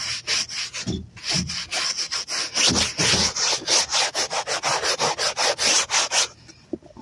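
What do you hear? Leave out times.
Stiff hand brush scrubbing soapy cleaner into a car back seat's cloth upholstery.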